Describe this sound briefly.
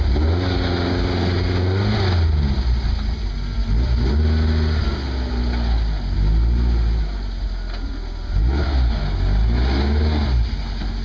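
Lifted Toyota pickup's engine revving up and down repeatedly as the truck claws its way up a steep, muddy rut. There are several rising revs.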